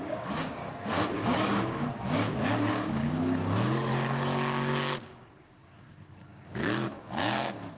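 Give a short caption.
Monster truck engine from the Stauffer Racing shop revving hard in repeated bursts during a freestyle run. The pitch climbs with each burst of throttle and falls away when it is let off, with several brief lulls between bursts.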